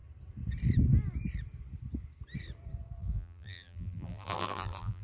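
A bird calling over and over, short arched calls about once a second, over a low rumble of wind on the microphone. A loud burst of noise comes near the end.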